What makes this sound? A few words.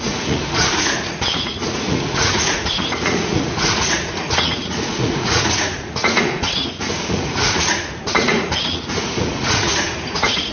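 mask welding machine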